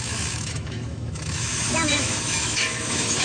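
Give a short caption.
Steel chain on a hoist pulley, squeaking and rattling, over a steady low workshop hum.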